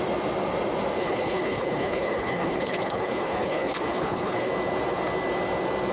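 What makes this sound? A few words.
turboprop engine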